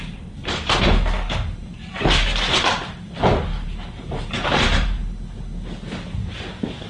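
A series of door sounds: a door being handled, opened and shut, about five knocks and scrapes a second or so apart.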